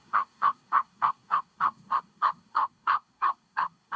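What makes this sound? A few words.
turkey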